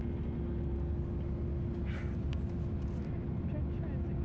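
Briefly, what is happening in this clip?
Airliner cabin noise.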